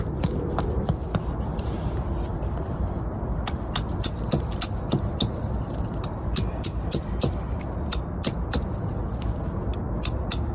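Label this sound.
knocking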